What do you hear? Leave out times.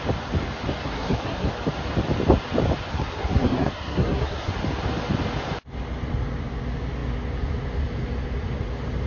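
Gusty wind buffeting the microphone over vehicle engine noise.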